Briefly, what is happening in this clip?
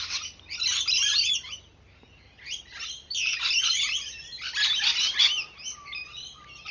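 A feeding flock of lorikeets calling in rapid, overlapping chattering bursts.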